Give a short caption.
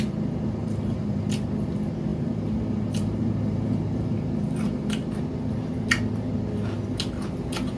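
Eating sounds: chewing and handling crisp fried takeout food.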